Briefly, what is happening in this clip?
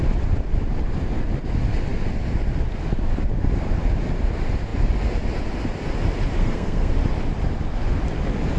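Strong wind buffeting the microphone: a loud, continuous rush of noise with a heavy, fluttering low rumble.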